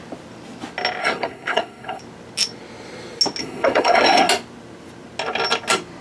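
Small steel bolts clinking and rattling against the aluminium case of a Tuff Torq K57R hydrostatic transmission as they are set into place, in four short spells of metallic clicks with a few sharp rings.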